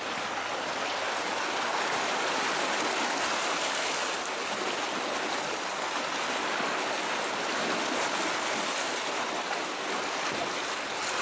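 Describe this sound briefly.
Steady wash of waves and wind, swelling and easing slowly.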